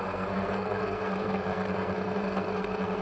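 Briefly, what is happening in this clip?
Multirotor drone's electric motors and propellers buzzing steadily in flight, heard close up through the GoPro carried on the drone.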